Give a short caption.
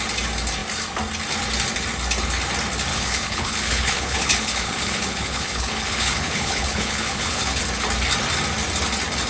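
Schwinn air-resistance exercise bike being pedaled.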